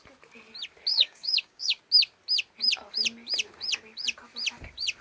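Newly hatched turkey poult peeping: a run of about fourteen loud, high calls, each rising and falling in pitch, about three a second, starting about half a second in.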